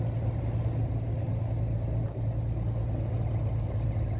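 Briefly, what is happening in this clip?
Volvo NH 380 truck's diesel engine running steadily, a constant low drone with road noise.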